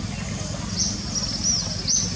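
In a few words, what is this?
bird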